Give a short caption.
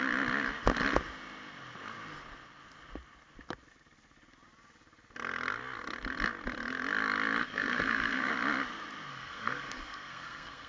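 Suzuki motocross bike's engine revving hard in about five bursts of throttle, dropping back between them, with a few sharp knocks as the bike crosses the rough dirt track.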